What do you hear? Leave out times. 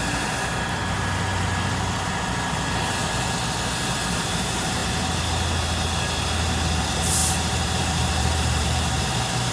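Engine of a fire department aerial-lift (bucket) truck running steadily.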